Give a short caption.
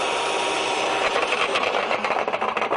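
A garden shredder runs steadily.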